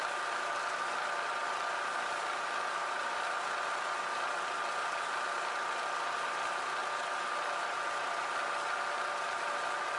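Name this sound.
milling machine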